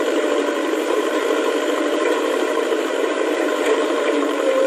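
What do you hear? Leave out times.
JCB 3DX backhoe loader's diesel engine running steadily under hydraulic load as the rear bucket digs into soil.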